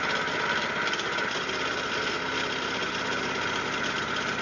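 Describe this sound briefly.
Homemade face mill with square SEHT carbide inserts taking a 2 mm deep facing cut in aluminium on a small milling machine: a steady, loud cutting noise with a high ringing tone.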